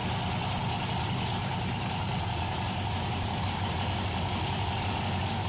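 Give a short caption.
A drag car's exposed race engine running at a steady fast idle.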